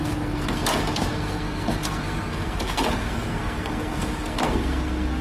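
A sheet of SoundSkins Pro sound-deadening mat being pushed into a car door's inner metal panel by hand, rustling and scraping against the metal, with three short sharp rustles about a second in, three seconds in and near the end, the last the loudest.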